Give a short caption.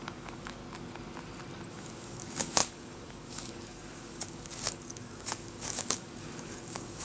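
A Holland Lop rabbit gnawing at its woven dried-grass house: irregular bursts of crunching, crinkling and tearing straw, with quieter stretches between.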